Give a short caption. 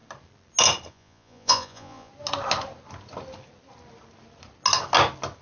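Metal spoon clinking and scraping against a glass bowl while stirring shredded cabbage into a thin mayonnaise dressing, with irregular clinks and a few sharper knocks.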